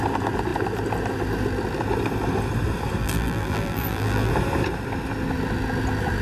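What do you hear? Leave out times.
Diesel engine of a Mitsubishi BD2G mini crawler bulldozer running steadily as it pushes dirt and rock with its blade.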